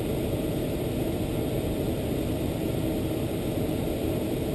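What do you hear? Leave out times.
Boeing 747-400's General Electric CF6-80C2 turbofan engines running at taxi power, heard inside the cabin as a steady low rumble.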